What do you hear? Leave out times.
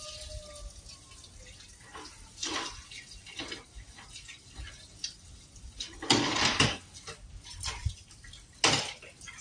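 Water from a garden hose splashing and dripping onto rags and a carpet as they are rinsed: irregular spatters.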